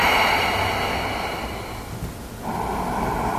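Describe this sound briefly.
A man breathing slowly and audibly while holding a deep squatting twist in yoga.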